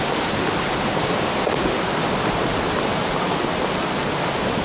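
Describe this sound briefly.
Steady outdoor hiss with a few scattered light taps of footsteps on a paved trail.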